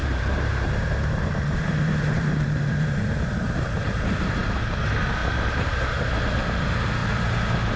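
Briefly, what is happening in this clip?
Motorcycle engine heard from on board at riding speed, its note stepping up and down a few times with throttle and gear changes, with wind buffeting the microphone.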